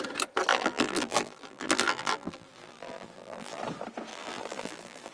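A quick run of clicks and light rattles over the first two seconds or so, then softer rustling.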